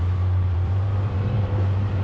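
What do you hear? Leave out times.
Mercury 15 hp outboard motor running steadily at about quarter throttle as it pushes an inflatable dinghy at planing speed. The sound is an even, low drone that holds constant pitch throughout.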